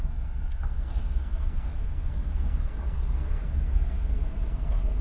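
Pickup truck engine running at low speed with a steady low rumble, heard from inside the cab.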